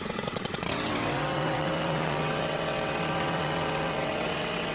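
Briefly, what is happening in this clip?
Small gas engine of a pole hedge trimmer running at high throttle.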